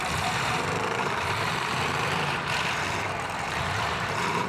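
Demolition derby cars' engines running loud and steady in the arena, with no sharp crash of metal.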